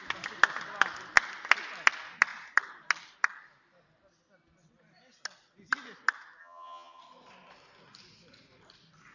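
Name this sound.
table tennis ball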